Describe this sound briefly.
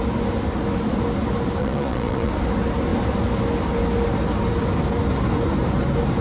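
Car wash tunnel's overhead blower dryers running with a steady hum, growing gradually louder as the car moves in under them, heard from inside the car.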